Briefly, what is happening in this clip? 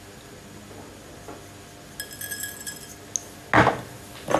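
Kitchen handling sounds: scattered clinks and knocks of dishes, utensils and containers being picked up and set down.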